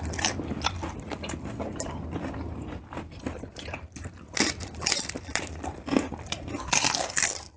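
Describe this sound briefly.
Chewing and biting of grilled pork intestine (tumbong) pulled off bamboo skewers.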